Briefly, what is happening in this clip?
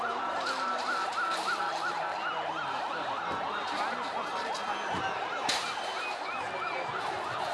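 Police sirens wailing in quick up-and-down sweeps, more than one overlapping, over the noise of a large crowd.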